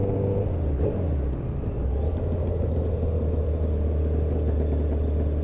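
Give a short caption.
Kawasaki ZX-10R sportbike engine running as the bike rolls along at low speed, under a steady low rumble.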